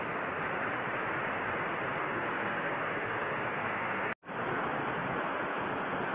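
Heavy tropical downpour on a flooded street: a steady, dense hiss of rain pouring onto standing and running floodwater. The sound drops out for a moment about two-thirds of the way through, then resumes unchanged.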